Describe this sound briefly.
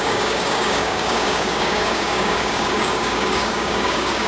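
Steady machine running noise with a low hum.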